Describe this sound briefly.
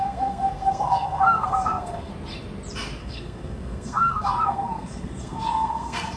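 Zebra dove (local perkutut) cooing in a series of short phrases of rolling, trilled coos with brief pauses between them. Short high chirps are scattered through it.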